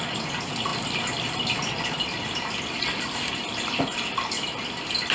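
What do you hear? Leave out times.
A fork tapping and scraping on a plate in scattered sharp clicks.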